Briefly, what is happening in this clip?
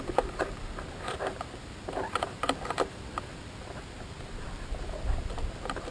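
Irregular crackling, scratching and clicking from inside a near-space balloon's payload box, the enclosure and camera creaking and rubbing as the payload swings.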